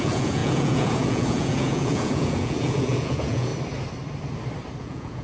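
Container flat wagons of a freight train rolling past on steel rails, a steady wheel-and-rail rumble that fades away from about three and a half seconds in as the last wagon passes and recedes.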